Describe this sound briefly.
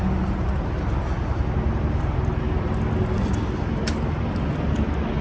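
Downtown street traffic.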